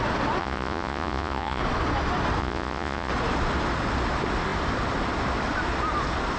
1, place des rencontres 26500 bourg-les-valence
theo new york at bourg les valence
Bourg-lès-Valence, France, March 2011